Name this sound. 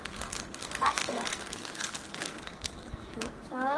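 snack packet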